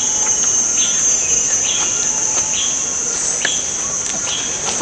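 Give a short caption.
Steady high-pitched insect trilling.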